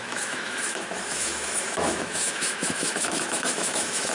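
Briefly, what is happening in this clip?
Screws being driven by hand with a screwdriver into the side flange of a roof vent fan.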